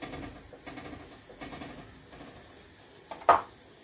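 Kitchen ladle handled at a steamer pot: a light knock as it comes out of the pot at the start, then a sharp clack as it is set down on the counter about three and a half seconds in.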